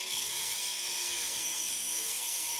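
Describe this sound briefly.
A few light knocks.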